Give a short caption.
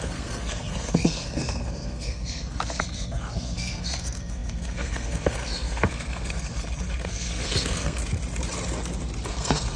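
Lovebird chicks giving faint high squeaks and chirps over a steady low hum, with a few sharp clicks.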